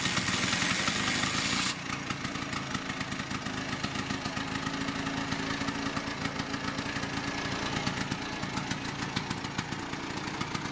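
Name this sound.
scooter engine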